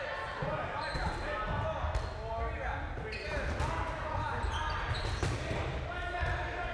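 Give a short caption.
Dodgeballs bouncing and smacking on a hardwood gym floor and walls: many sharp, irregular impacts that echo in the large hall, over players' shouting voices.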